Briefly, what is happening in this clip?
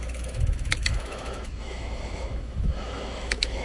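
Bicycle rear-hub freewheel ratchet clicking in quick ticks in short spells as the rider stops pedalling and coasts. Low wind rumble on the microphone runs underneath.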